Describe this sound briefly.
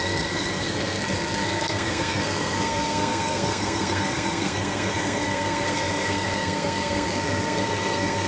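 Murky flush water gushing steadily from the bottom drain of a steel water-filter tank and splashing onto a tiled floor as the filter is drained, over a steady hum.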